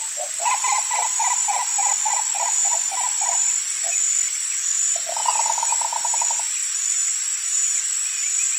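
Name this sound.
ibis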